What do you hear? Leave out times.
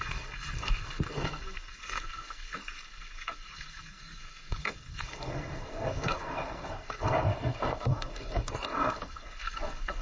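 Water splashing and lapping against the hull of a small outrigger canoe. Scattered knocks and rustles come from a fishing net being paid out over the side.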